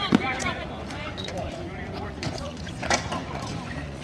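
Ball hockey play on a plastic sport-court surface: sharp clacks of sticks, one shortly after the start and one about three seconds in, over voices of players and onlookers and a short "oh" at the start.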